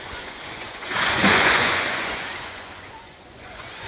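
Small sea waves washing at the shoreline; one wave surges in about a second in, then fades away over the next two seconds.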